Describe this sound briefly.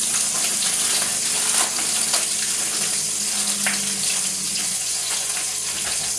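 Chicken pieces and tomatoes sizzling in a frying pan on the hob.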